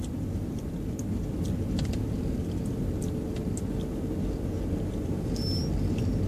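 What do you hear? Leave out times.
Road noise heard inside a moving car: tyres rumbling on a gravel road.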